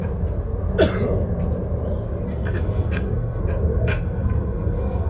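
A steady low rumble, with faint scattered clicks. About a second in comes one short, sharp vocal sound that falls in pitch.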